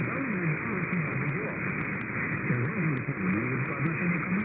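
Shortwave AM broadcast of Adventist World Radio on 9460 kHz, received from far away: a weak voice speaking in Russian, buried in steady hiss and fading. The sound is narrow and muffled, with faint clicks.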